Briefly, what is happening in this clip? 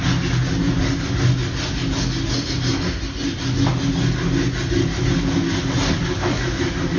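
Continuous dry rubbing as a Rex TK-72 compressed fluoro block is rubbed back and forth along a ski base, the first stage of applying the fluoro glide treatment.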